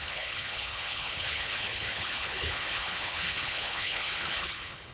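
Steady hiss of steam escaping from a standing steam train, fading away near the end.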